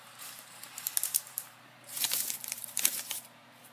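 Crisp crackling and crinkling of freeze-dried astronaut ice cream and its pouch being handled: scattered crackles about a second in, then a dense burst of crinkling from about two to three and a half seconds in.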